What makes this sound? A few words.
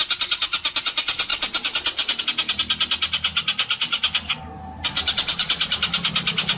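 dollarbird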